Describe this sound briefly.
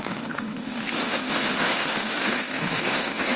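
Close-up eating noises over a plate of fried instant noodles.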